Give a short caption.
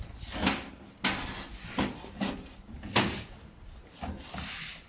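Irregular knocks and clanks, about a dozen, from workers stepping on and handling parts of a mobile stage truck's aluminium checker-plate stage deck and metal step ladder.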